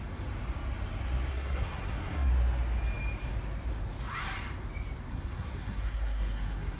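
Small four-wheel robot car's geared DC motors and wheels running over a wooden floor as it follows a lane line: a steady low rumble with a few brief high whines. A short burst of noise about four and a half seconds in.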